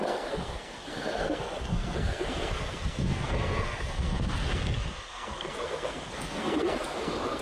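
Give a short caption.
Small waves lapping and splashing against a muddy reservoir bank in an irregular wash.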